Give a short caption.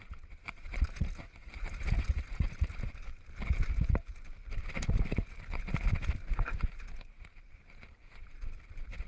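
Downhill mountain bike running down a rough dirt trail, heard close up from a camera worn by the rider: a steady low rumble broken by irregular knocks, clatter and thumps from the tyres and suspension hitting roots and rocks, coming in heavier clusters at times.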